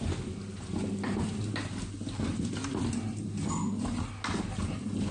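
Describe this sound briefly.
Chicken pieces being stirred in the hot pot of a Cookeo multicooker in browning mode, with irregular knocks and scrapes of the utensil against the pot over a faint sizzle and a low steady hum.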